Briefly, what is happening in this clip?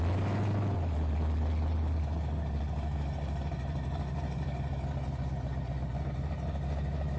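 A Chevrolet Chevelle muscle car's engine running with a deep note and blipped a few times.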